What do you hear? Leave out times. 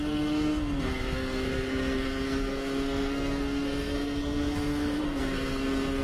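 Rieju MRT 50cc two-stroke motorcycle engine, with its stock exhaust derestricted, running under steady throttle while riding.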